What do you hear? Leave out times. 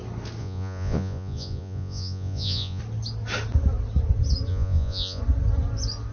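Honeybees buzzing at an opened hive, a steady low hum, with many short, high chirps of small birds scattered throughout.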